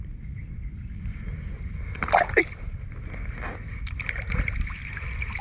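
Water splashing and sloshing around a gill net being worked by hand in shallow water, with a louder double splash a little before halfway.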